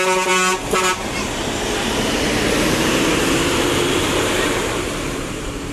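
Coach bus horn sounding a short run of notes for about a second and a half, then the engine and air noise of the coach pulling away close by, with a faint rising tone as it speeds up.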